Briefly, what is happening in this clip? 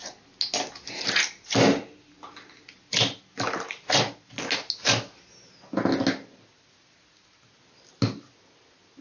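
Clear slime being stretched and squeezed by hand, giving irregular sticky clicks and pops.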